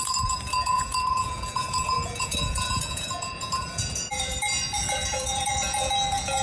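Several cowbells clanking irregularly, each ringing on at its own pitch, with a new set of tones coming in about halfway through.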